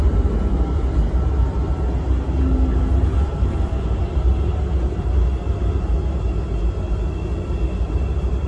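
São Paulo Metro Series 400 train running through a tunnel, heard from inside the car: a steady low rumble with faint steady high tones above it.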